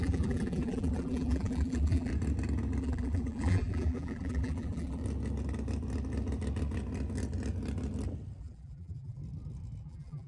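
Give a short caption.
Small-block Chevy V8 of a 1987 GMC Jimmy drag truck running hard at full throttle down the drag strip.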